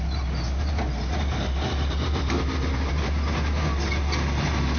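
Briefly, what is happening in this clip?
Heavy dump trucks passing close by: a steady low engine rumble with frequent knocks and rattles.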